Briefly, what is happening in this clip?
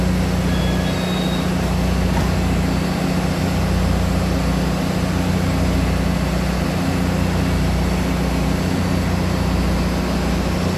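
Underfloor diesel engine of a DR3100 diesel multiple unit running steadily with the train standing at the platform: an even, loud low hum.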